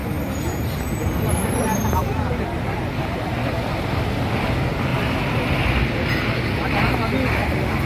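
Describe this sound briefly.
Steady roadside traffic noise from vehicles passing close by: the engines and tyres of a bus, a lorry, three-wheelers and scooters.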